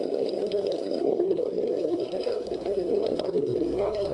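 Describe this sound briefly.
Water rushing past a camera recording underwater: a steady, muffled rush with scattered faint clicks.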